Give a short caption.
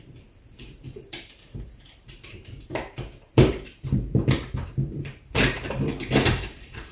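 A large cardboard carton being worked open by hand at its base.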